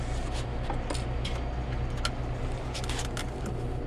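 Ice machine running with a steady low hum from its compressor, with scattered light clicks and scrapes of plastic parts being handled and fitted back into the machine.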